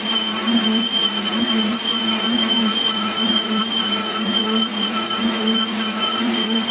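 Handheld electric router running at full speed with a Rezets slab-flattening bit, cutting across the end grain of an oak-and-ash cutting board as it is swept back and forth in a sled. A steady high motor whine sits over a lower cutting hum that pulses about twice a second.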